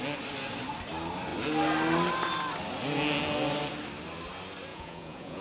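Several motoball motorcycle engines revving up and down at once as the riders manoeuvre around the ball, their pitches rising and falling over one another.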